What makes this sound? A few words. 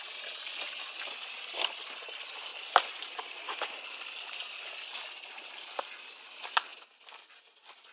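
water spray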